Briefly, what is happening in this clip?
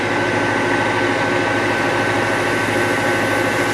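Wood lathe running steadily at speed, its motor giving a constant hum with a steady high whine. A wax-laden cloth is held against the spinning fir tool handle to apply the finish.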